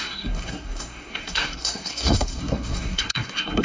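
Candy-coated chocolate sweets being sorted by hand, picked out of a glass bowl and set down on a tabletop: a scatter of small, irregular clicks and taps, with a duller knock a little past halfway.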